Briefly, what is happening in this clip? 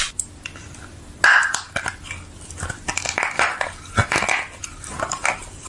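Close-miked biting, crunching and chewing of chocolate and hard candy in a person's mouth.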